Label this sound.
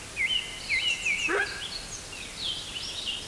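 wildebeest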